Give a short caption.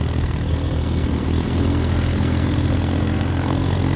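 Quad bike engines running: a steady low engine hum.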